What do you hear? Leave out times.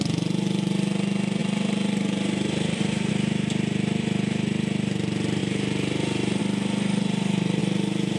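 The 10 hp Briggs & Stratton single-cylinder engine of a 1980 Montgomery Ward lawn tractor running steadily as the tractor drives.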